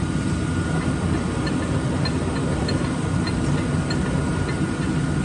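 Large Poreba gap-bed engine lathe running with its four-jaw chuck turning: a steady low mechanical hum with a thin high tone over it, and faint light ticks about three a second around the middle.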